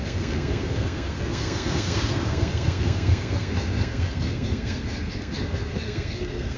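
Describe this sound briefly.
Double-stack intermodal container train rolling past, a steady rumble of steel wheels on the rails with some clickety-clack from the cars.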